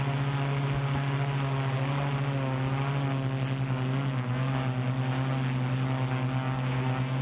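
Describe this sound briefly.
Octocopter's eight electric motors and propellers buzzing steadily in flight, heard up close from the craft's own camera. A strong low hum runs throughout, with higher tones that waver up and down as the motor speeds change.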